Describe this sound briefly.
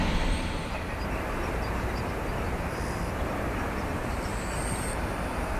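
Steady noise of an Airbus A350-900 jet airliner taxiing at low engine power.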